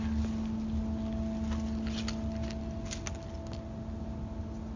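A cat crunching dry kibble from a plastic dish: a few scattered crisp crunches over a steady low hum.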